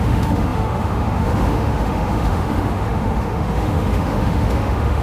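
Steady engine and road noise inside the cab of a moving RV, heaviest in the low end.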